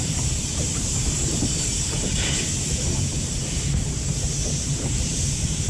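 Steady wind noise on the microphone at sea, a low rumble under a constant high hiss, with a brief rush of noise about two and a half seconds in.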